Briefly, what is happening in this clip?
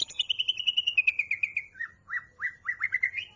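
Captive Bornean white-rumped shamas singing: a varied string of loud, clear whistles, quick trills and short runs of repeated notes.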